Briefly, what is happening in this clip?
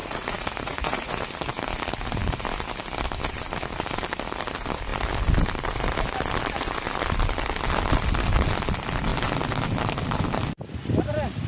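Rain pouring steadily onto waterlogged open ground, a dense continuous patter.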